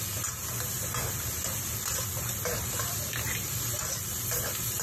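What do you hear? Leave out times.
Razor clams with dried chilies, garlic and ginger sizzling in a hot wok with a steady hiss.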